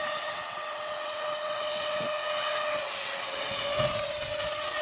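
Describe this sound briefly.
Whine of a foam RC Lockheed C-141B Starlifter model's electric ducted fans in flight, a steady high-pitched tone.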